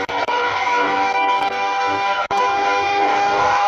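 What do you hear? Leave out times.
A steady machine hum made of several tones that grows gradually louder, broken by a few brief dropouts.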